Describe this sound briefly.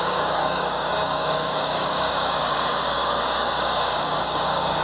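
Gas-engine stump grinder running loudly and steadily, its cutter wheel grinding into a 20-inch cottonwood root.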